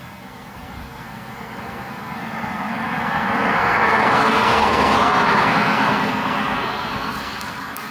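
A car passing close by at road speed on asphalt: its tyre and engine noise swells to a peak about halfway through, then fades as it drives off.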